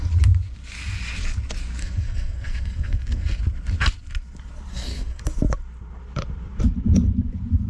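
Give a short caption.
Microphone cable being handled and its XLR connector plugged into a Shure Beta 58A.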